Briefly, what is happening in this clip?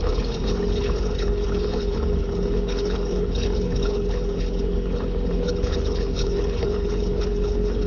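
Polaris RZR RS1 side-by-side driving along a dirt trail.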